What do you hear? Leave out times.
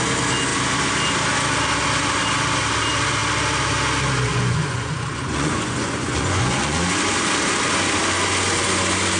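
Kubota rice combine harvester's diesel engine running steadily.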